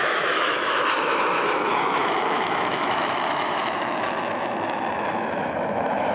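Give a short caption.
BAE Hawk jet trainer's Rolls-Royce Adour turbofan running loud as the jet passes low and climbs away, its whine dropping in pitch as it goes by.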